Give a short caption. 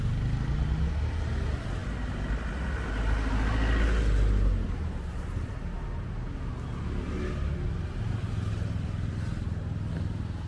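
Street traffic of motorcycles and scooters passing close by, the engine noise swelling and fading as each goes past.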